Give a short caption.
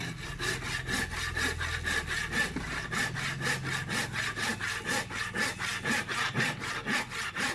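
Handsaw cutting through a hardwood board with fast, even back-and-forth strokes.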